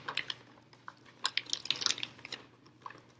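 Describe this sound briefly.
A paper snack bag crinkling and rustling in irregular short bursts as hands dig into it.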